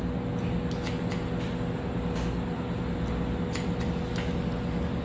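Hair scissors snipping wet hair at the nape of the neck: a series of faint, irregular snips, over a steady background hum.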